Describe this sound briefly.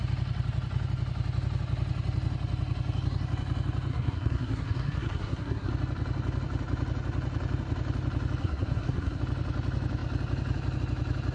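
2016 Ducati Scrambler's 803 cc air-cooled L-twin engine idling steadily.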